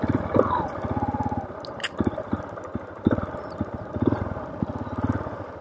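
Motorcycle engine running at low revs, its firing pulses plain and evenly spaced, as the bike rolls slowly over a rough grassy dirt track, with a few brief knocks. A short whining tone falls in pitch about half a second in.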